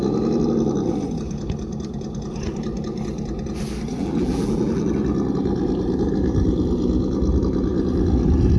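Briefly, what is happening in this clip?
Traxxas TRX-4 Sport RC crawler's electric motor and gears whining. The pitch rises and falls with the throttle as the truck climbs.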